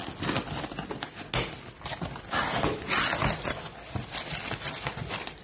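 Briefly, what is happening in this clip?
Cardboard shipping box being opened by hand: packing tape cut and torn away, flaps scraping and paper packing crinkling, in irregular bursts of rustles, scrapes and sharp clicks.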